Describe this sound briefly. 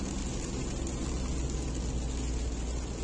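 Car driving on a wet road in the rain, heard from inside the cabin: a steady engine drone with road and tyre noise.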